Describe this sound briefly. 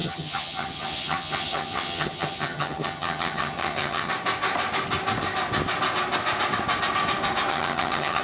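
A 10.25-inch gauge 2-4-2T miniature steam locomotive approaching: steady steam hiss and rhythmic exhaust chuffs that come closer together.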